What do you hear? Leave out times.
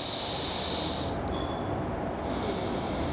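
A man's slow breaths hissing through the nose in nadi shuddhi, alternate-nostril breathing.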